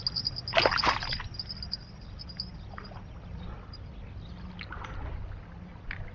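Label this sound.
water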